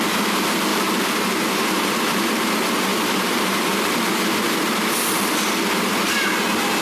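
R188 subway train standing at the platform with a loud, steady running noise. A short high hiss about five seconds in, then a faint rising electric whine near the end as the train starts to pull out.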